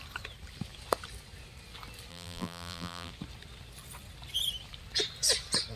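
Gray langurs feeding on dry open ground: scattered light clicks and rustles. Near the end come a brief high squeak and a few short scratchy sounds.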